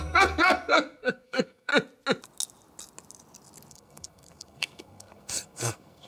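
A man wails in a string of short sobbing cries, falling in pitch, for about two and a half seconds. Then faint chewing with a few scattered crisp clicks as sweets are eaten.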